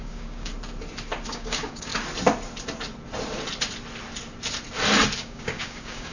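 Scattered light knocks, clicks and rustles of a cardboard box and packaging being handled and unpacked, with a louder rustling scrape about five seconds in.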